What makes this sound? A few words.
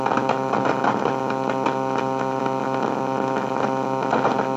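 typing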